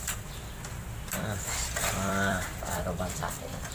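Light clicks and knocks of a miter saw's metal and plastic parts being handled during setup, two sharp clicks in the first second and a half. A short low hum sounds a little past the middle.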